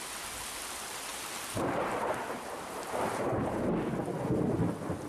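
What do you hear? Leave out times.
Thunder rumbling in long rolls over steadily falling rain during a thunderstorm.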